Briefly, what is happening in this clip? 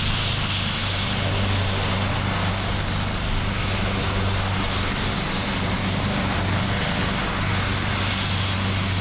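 AgustaWestland AW139 twin-turbine helicopter running at a steady level: a low rotor hum under a thin, high turbine whine.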